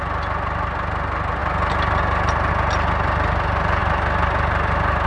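Landini Blizzard 65 tractor's diesel engine idling steadily close by, with a few faint metallic clicks from the hitch pin being handled at the drawbar.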